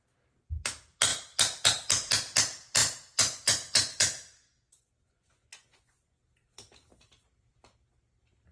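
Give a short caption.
Rapid tapping of a small hammer driving a roll pin into an AR-15 buffer.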